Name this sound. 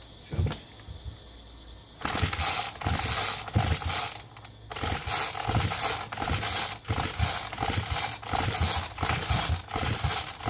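recoil starter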